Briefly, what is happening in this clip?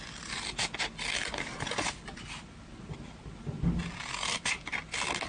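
Small scissors snipping through cardstock in several short runs of cuts with pauses between, cutting slits up to the score lines.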